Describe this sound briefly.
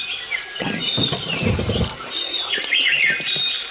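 Forest birds calling in repeated high chirping phrases.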